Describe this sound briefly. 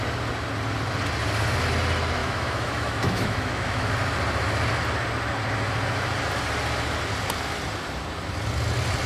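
Hyundai dump truck's diesel engine running at raised revs to drive the hydraulic hoist as the loaded tipper bed rises and the wet soil slides out.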